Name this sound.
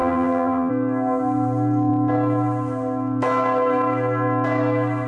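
church bell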